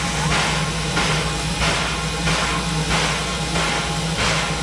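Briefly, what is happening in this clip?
Standing steam locomotive hissing steadily.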